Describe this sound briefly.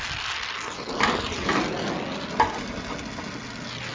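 Gas torch flame hissing steadily as it heats the soldered seam of a tractor radiator's tank, with a few sharp clicks now and then.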